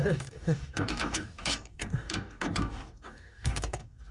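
Irregular metallic clicks and rattles of steel plates and a nut on a threaded rod being fitted against a wheel hub: the home-made puller that draws a new wheel bearing into the hub.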